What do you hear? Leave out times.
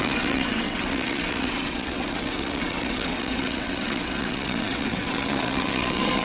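Small single-cylinder Tecumseh 6.5 hp engine of a Murray Kilowatt with its governor removed, running steadily under way.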